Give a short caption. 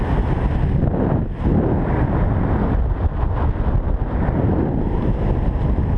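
Wind rushing over the microphone of a skydiver's camera during a descent under an open parachute canopy: a steady, loud rush with no let-up.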